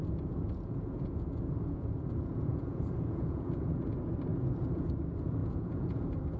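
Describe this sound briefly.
Steady low rumble of a car driving at highway speed, heard from inside the cabin: tyre and engine noise.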